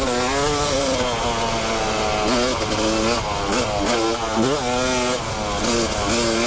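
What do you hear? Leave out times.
A 2020 Yamaha YZ250's single-cylinder two-stroke engine being ridden along a dirt trail, its revs climbing and dropping over and over as the rider works the throttle and gears.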